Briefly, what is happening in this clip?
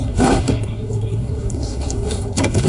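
Fillet knife cutting and scraping on a small channel catfish held against a wire grill grate, with a few sharp metallic rattles and knocks of the grate.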